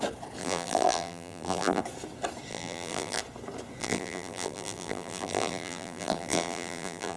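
Hands working a small camera free of its box packaging: irregular plastic clicks and knocks with light rustling. The sharpest clicks come about half a second in and near the end.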